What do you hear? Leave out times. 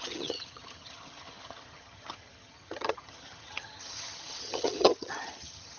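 Footsteps and rustling through tall grass, with birds chirping and a steady thin high whine throughout. Scattered short clicks and knocks.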